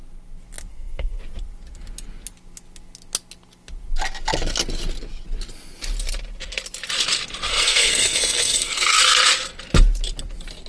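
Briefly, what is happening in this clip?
Loose plastic Lego pieces clicking and clattering as hands snap clips together and sort and slide a pile of 1x2 plates across the table.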